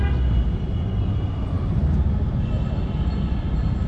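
Road traffic: a steady low rumble of vehicle engines passing close by, with a brief high tone right at the start.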